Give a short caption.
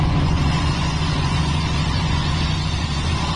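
Large Bandsaw 36 sawmill band saw running steadily with a low hum, sawing teak timber at times.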